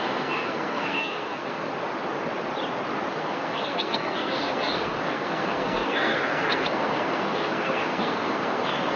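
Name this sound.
water and birds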